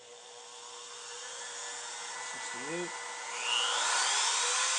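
Bauer trim router's brushed motor running free with no cut, at its lowest speed setting with a steady whine. About three and a half seconds in, the speed dial is turned up: the whine rises in pitch and gets much louder as the router reaches maximum speed.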